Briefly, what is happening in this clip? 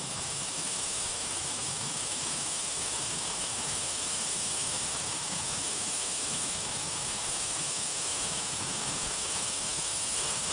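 Troy-Bilt 2200 psi pressure washer's oscillating tip spraying a high-pressure jet of water onto a concrete sidewalk: a steady, unbroken hiss.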